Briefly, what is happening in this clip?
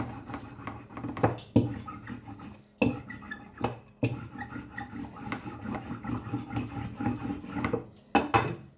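Wooden rolling pin rolling samosa dough thin on a countertop: a continuous rubbing, rolling sound in back-and-forth strokes, broken by a few sharp knocks.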